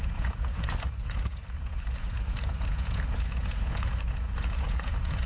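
Off-road vehicle crawling over a rocky trail: a steady low engine and drivetrain rumble, with scattered knocks and rattles as the tyres climb over rocks.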